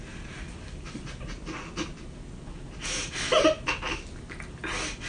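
A person breathing hard through the mouth in a few heavy puffs after eating an extra-spicy potato chip, with a short vocal sound about three and a half seconds in.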